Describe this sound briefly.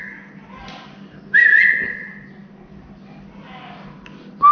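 A whistled call.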